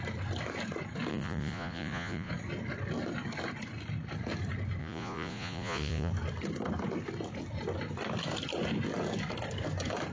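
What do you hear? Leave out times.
Open-air noise on a small fishing boat at sea: an irregular rushing haze of wind and water, with scattered knocks and rattles as fishing tackle is handled.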